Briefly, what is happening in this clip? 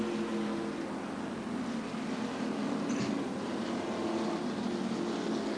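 A steady drone of stock-car V8 engines running at reduced speed under caution, their pitch slowly rising and falling as cars pass and recede.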